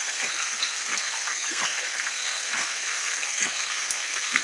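Steady hiss of rain falling, with a few faint soft taps scattered through it.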